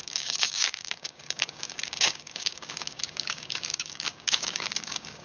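Yu-Gi-Oh Hidden Arsenal 6 booster pack wrapper being torn open and crinkled by hand: a dense run of crackling and tearing that thins out near the end.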